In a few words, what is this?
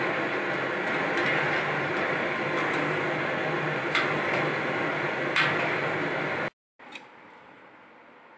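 boiling syrup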